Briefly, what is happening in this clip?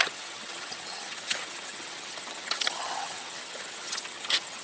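Thin Bible pages being leafed through by hand: a scattering of soft paper rustles and flicks, picked up close by a clip-on microphone.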